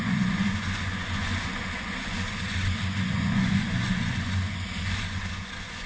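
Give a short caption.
Wind rushing over a camera microphone during a downhill ski run.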